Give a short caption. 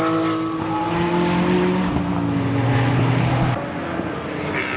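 GT race cars, among them a Ferrari 488 GT3 with its twin-turbo V8, passing at speed on a circuit. Their engines rise and fall in pitch through gear changes and braking, with several falling sweeps as cars go by.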